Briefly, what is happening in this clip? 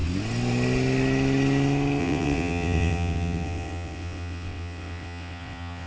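Off-road vehicle engine driving past.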